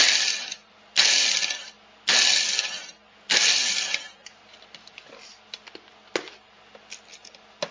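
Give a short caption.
Pork rinds rustling and rattling as more are added to a food processor bowl.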